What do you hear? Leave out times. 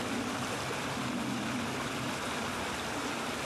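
Shallow creek water running over a riffle, a steady rushing babble.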